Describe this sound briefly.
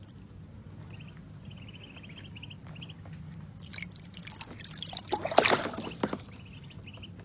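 Muscovy ducklings peeping in short quick runs of soft high calls while they swim.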